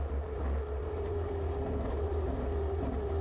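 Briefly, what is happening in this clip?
Dirt slingshot race car's engine, picked up by the onboard camera, running hard at a fairly steady pitch that dips slightly and recovers, over a heavy low rumble.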